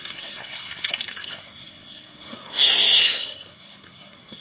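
A short, loud splash of water about two and a half seconds in, lasting under a second, over light trickling water and small ticks.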